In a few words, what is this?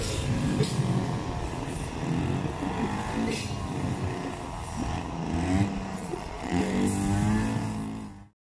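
electric train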